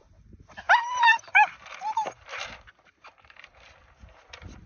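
Cairn terrier giving three short, high-pitched excited yelps in quick succession about half a second in, then softer clicks and rustling.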